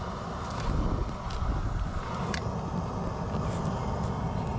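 Steady rumbling background noise with a few light clicks.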